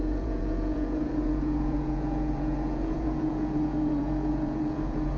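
Tractor engine running steadily, a constant drone with no change in speed.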